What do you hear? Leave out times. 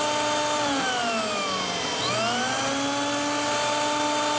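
Electric fan motor whining steadily in a steady pitch.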